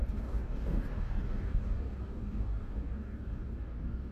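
Road traffic passing close by: a city bus drives past with a low rumble of engine and tyres, louder in the first second, and a taxi passes near the end.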